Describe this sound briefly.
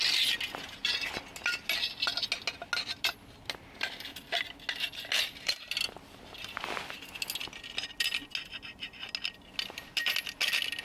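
Metal parts of a folding bow saw clinking and clicking as it is assembled, the frame tubes and blade knocking together.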